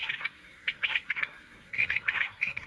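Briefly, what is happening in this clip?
Quail calling over and over: short, sharp notes that come in quick runs of two or three, repeated all the time.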